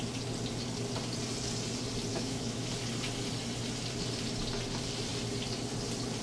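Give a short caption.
Beef short ribs searing in hot olive oil in a frying pan: a steady sizzle as the meat seals and caramelizes.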